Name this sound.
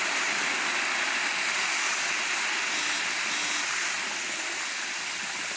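frying fat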